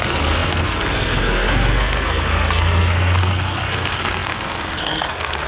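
Diesel fire truck driving past on a wet road, its low engine rumble swelling and then fading, over a steady hiss of rain and tyres on wet asphalt.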